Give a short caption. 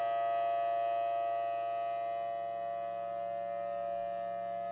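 Outdoor civil-defense tornado siren sounding a steady alert: a chord of several tones held at a constant pitch.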